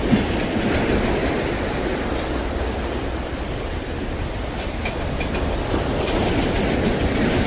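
Steady rush of waves breaking on the shore, mixed with wind rumbling on the microphone.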